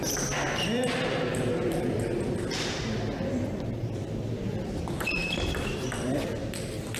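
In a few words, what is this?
table tennis ball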